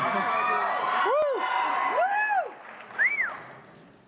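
Theater audience applauding and cheering, with several separate rising-and-falling whoops, dying away about three seconds in.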